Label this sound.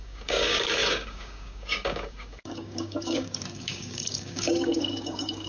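tap water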